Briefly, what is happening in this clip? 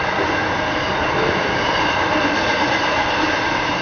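Double-stack container wagons of a freight train rolling past: a loud, steady rumble and rattle of steel wheels on the rails, with a continuous high-pitched wheel squeal over it.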